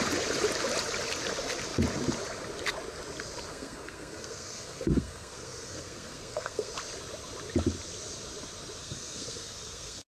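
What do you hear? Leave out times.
Rushing riffle water hissing steadily around a kayak running down a river, heard from the boat.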